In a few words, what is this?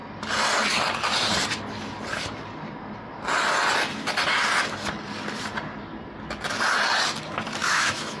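knife cutting paper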